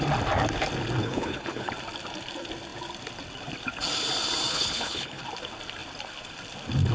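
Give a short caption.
Scuba regulator breathing underwater: three hissing inhalations alternating with bubbly exhalations, over a steady wash of water against the camera housing.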